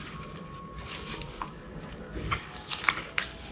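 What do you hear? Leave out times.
Handling noise from a jigsaw and its plastic hose adapter as a hook-and-loop strap is pressed tight around them.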